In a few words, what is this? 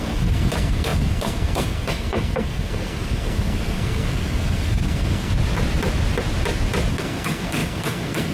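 hand tool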